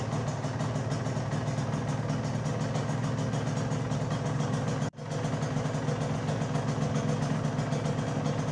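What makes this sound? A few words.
motorcycle engine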